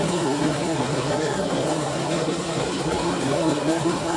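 Steady low mechanical drone from a running motor, with a couple of faint clicks of small metal parts being handled, once about two seconds in and again near the end.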